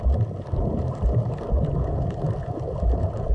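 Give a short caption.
Muffled underwater sound picked up by a camera in a waterproof housing: an uneven, dull rumble of moving water with many small knocks.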